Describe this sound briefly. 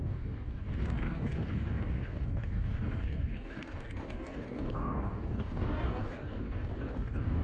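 Wind buffeting the microphone of a rider-mounted camera on a mountain bike riding fast down a dry dirt trail, with tyre rumble and short knocks and rattles from the bike over bumps.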